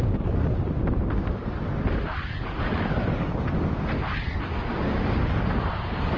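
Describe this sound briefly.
Heavy wind buffeting the microphone of a camera carried on a bicycle at riding speed.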